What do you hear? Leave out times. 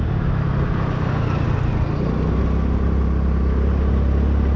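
Honda scooter's single-cylinder engine running on the move, heard from the rider's seat with steady wind and road noise.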